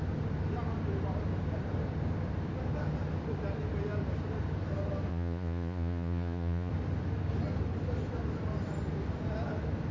Soundscapes > Urban
Saint Nazaire motor boat voices
2 men on a small boat working in Saint Nazaire.
ambiance, dock, Saint-Nazaire, ship, work, boat, people, voices, engine, harbour, ambience, men, field-recording, city, docks, port